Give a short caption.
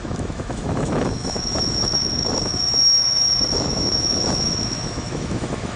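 Freightliner Class 66 diesel locomotives, with EMD two-stroke V12 engines, working hard on a heavy freight train, the engine rumble growing louder as the train approaches.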